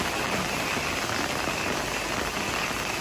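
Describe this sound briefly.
Heavy rain falling steadily on leafy garden foliage, a dense even hiss of drops.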